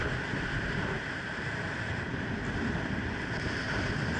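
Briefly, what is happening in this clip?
Steady rush of air over a helmet camera's microphone during a parachute descent under an open canopy.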